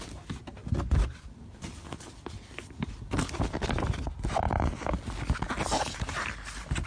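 Paper documents and a plastic sheet protector being handled and rustled, with scattered small clicks and a louder crinkle about four and a half seconds in.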